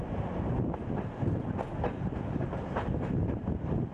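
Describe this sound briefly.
Tatra T3 tram running, heard from inside the car: a steady rumble with wheels clicking over the rail joints.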